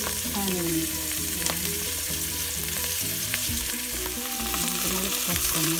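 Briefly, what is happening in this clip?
Oil sizzling steadily in a frying pan, with scattered crackles, as tuyo (salted dried fish) and dried squid fry.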